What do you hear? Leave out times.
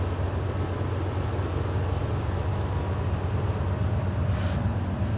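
Norfolk Southern diesel freight locomotives, a GE Dash 9-44CW leading an EMD SD60E, working under power as the train gets moving again, a deep engine drone that grows steadily louder as they draw near.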